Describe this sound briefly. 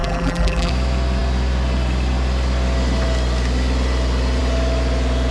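Bobcat MT100 stand-on mini track loader's diesel engine running steadily, heard close up from the operator's platform.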